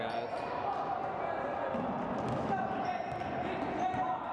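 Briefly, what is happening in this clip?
Basketball being dribbled on a hardwood gym floor, repeated bounces ringing in a large, echoing gym, over steady voices from players and spectators.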